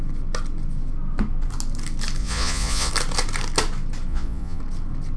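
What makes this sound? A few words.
card pack wrapper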